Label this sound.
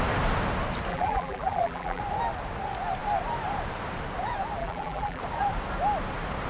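gull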